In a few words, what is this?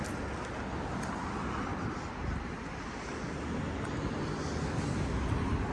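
road traffic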